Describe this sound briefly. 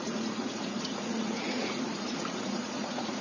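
Doughnut dough rings deep-frying in hot oil in a stainless-steel pan: a steady soft bubbling sizzle with small scattered crackles.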